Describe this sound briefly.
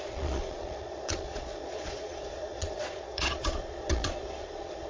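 Irregular light clicks and ticks of a hex key working the screws of a taper-lock bushing, tightening a pulley onto an AC servo motor's shaft, over a steady hum.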